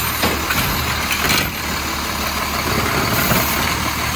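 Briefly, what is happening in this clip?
Diesel Autocar WXLL McNeilus Autoreach side-loader garbage truck running with a steady low engine drone. A few sharp knocks and clanks sound over it.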